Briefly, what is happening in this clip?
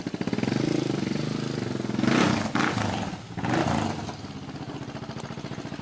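Honda XR400R dirt bike's air-cooled four-stroke single-cylinder engine being ridden.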